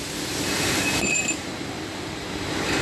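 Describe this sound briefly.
Steel bearing races clinking as a through-feed duplex surface grinder pushes them out.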